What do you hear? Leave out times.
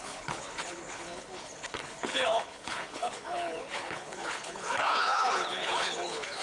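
Nohejbal ball being kicked, headed and bouncing on a clay court during a rally: a string of short thuds and slaps, with players' calls between them.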